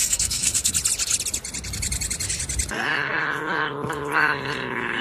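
Hummingbirds crowding a hand-held feeder, chittering in rapid high ticks about ten a second. About two and a half seconds in, this gives way to a Sphynx cat letting out a long, wavering yowl.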